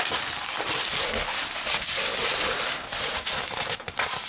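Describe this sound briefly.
Thin silver reflective fabric of a car windshield sun shade rustling and crinkling as hands unfold, spread and smooth it, in uneven swells.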